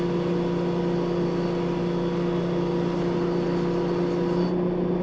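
Nissan Skyline R34 GT-R's built RB32/26 straight-six, single Garrett G42 turbo, running steadily at a constant cruise with road and tyre noise, heard from inside the cabin. The engine note holds one pitch, with no revving or gear changes.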